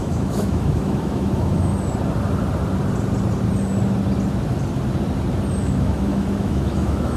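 Steady low rumble of distant road traffic, with a faint high, short falling chirp repeating about every two seconds.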